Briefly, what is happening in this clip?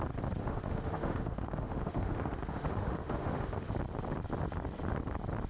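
Royal Enfield Himalayan 450's single-cylinder engine running steadily while the motorcycle is ridden, with wind rushing over the microphone.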